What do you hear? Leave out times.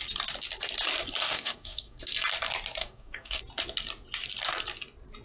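Foil pack of 2020 Panini Mosaic football cards being torn open and crinkled.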